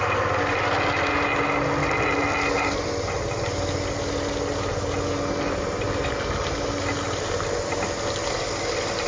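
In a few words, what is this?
water pump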